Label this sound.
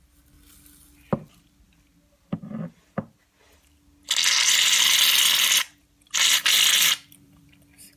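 aerosol can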